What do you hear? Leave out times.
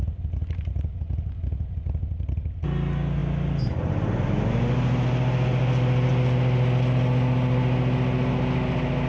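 Bad Boy Elite zero-turn mower's engine running at a low, uneven idle.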